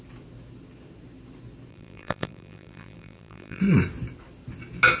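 A few sharp clicks over quiet room tone: two quick ones about one and a half seconds in and a small cluster with soft thumps near the end, with a short hummed 'hmm' between them.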